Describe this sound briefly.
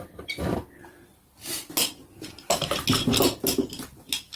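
A hand brush swept in short scraping strokes over a wire-brushed wooden board, clearing off dust and loose fibres.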